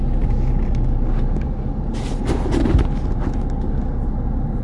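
Steady low hum of a car's engine and cabin, heard from inside the car, with a brief burst of noise about two to three seconds in.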